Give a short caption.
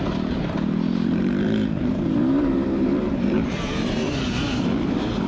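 Off-road dirt bike engine revving up and down as the throttle is worked, its pitch rising and falling again and again.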